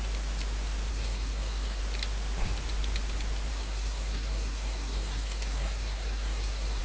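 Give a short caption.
Computer keyboard keys clicking faintly, a few scattered keystrokes, over a steady hiss and low hum.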